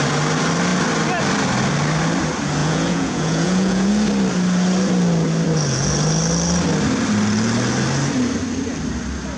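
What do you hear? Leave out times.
Toyota Land Cruiser engine revved hard while the vehicle is bogged in deep mud.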